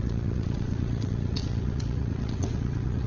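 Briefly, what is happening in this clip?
Kubota L2501 compact tractor's three-cylinder diesel engine running steadily under load as it drags an uprooted tree out by a strap.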